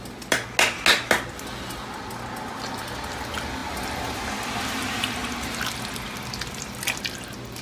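Four quick, sharp knocks of a utensil against an enameled cast-iron Dutch oven, then a soft rushing hiss that swells and fades over a few seconds as ingredients go into the pot.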